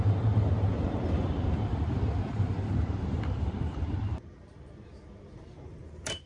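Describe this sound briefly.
Steady low rumble of a tram at a city tram stop.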